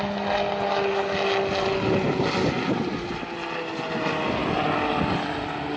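Piaggio P.180 Avanti's twin pusher turboprops droning as the aircraft passes low on approach with gear down. A steady hum whose pitch slowly falls as it goes by, with the rushing noise loudest about two seconds in.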